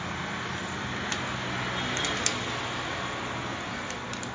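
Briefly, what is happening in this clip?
Steady background hum, with a few faint crinkling clicks from a thin aluminium drink-can strip being folded by hand.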